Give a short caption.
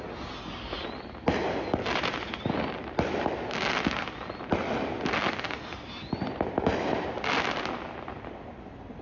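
Fireworks going off: sharp bangs at uneven intervals, sometimes several in quick succession, with crackling between them.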